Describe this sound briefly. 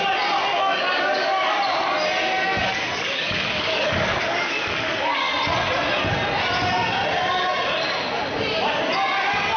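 A basketball bouncing on a hardwood gym floor during live play, under constant voices of players and spectators, echoing in a large gym.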